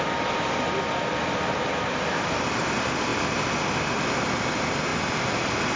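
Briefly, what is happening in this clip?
Steady drone of fire-engine motors and pumps running.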